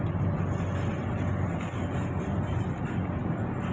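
Steady low rumble of road and engine noise inside a moving passenger van's cabin.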